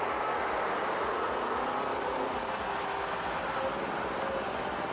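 Steady machine running noise, with no pauses or sharp knocks.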